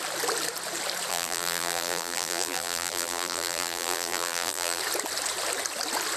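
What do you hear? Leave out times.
Steady rush of flowing stream water, an even splashing hiss.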